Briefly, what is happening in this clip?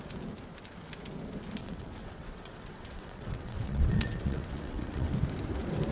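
Ambient rain with rolling thunder.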